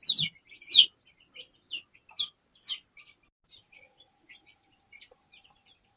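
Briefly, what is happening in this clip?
Small birds chirping.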